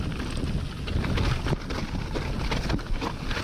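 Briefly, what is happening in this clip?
Wind rushing over the helmet- or body-mounted camera microphone while a mountain bike descends a rough downhill trail. The tyres rumble and the bike rattles with frequent short knocks from the ground.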